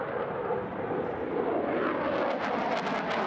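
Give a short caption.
The twin Klimov RD-33 turbofans of a MiG-29 Fulcrum fighter running in a loud, steady roar.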